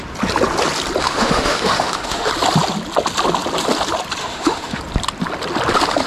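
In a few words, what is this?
fish splashing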